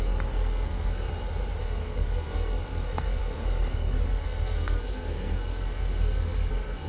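Diesel locomotive idling at a distance: a steady low rumble with faint steady high-pitched whines, and a few faint clicks.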